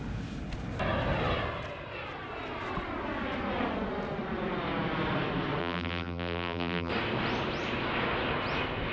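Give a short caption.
An airplane flying over.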